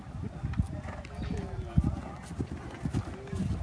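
Irish Sport Horse cantering on grass, its hooves striking the turf in dull, irregular thuds, one louder thud about halfway through.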